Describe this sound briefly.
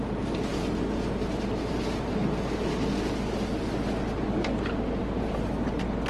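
Fishing boat's engine running steadily as it comes into harbour.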